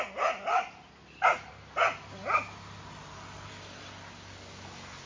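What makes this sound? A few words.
dog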